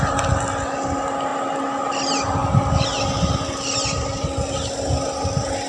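A steady motor-like hum with wind gusting on the microphone, and a few short, high, falling chirps.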